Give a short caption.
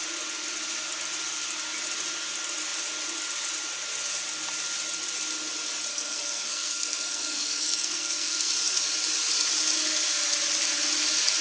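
Model train running on the layout: a steady rolling hiss with a thin steady whine.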